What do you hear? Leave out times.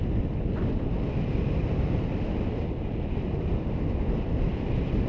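Wind from the flight's airspeed rushing over a handheld camera's microphone during a tandem paraglider flight: a loud, steady rush strongest in the low end.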